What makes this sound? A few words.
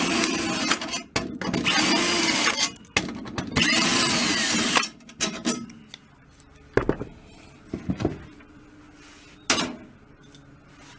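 cordless drill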